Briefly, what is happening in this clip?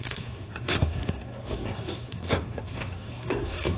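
Oil filter pliers and gloved hands working a spin-on oil filter loose: scattered light clicks, knocks and short scrapes of metal jaws on the filter canister, with rustling of the gloves.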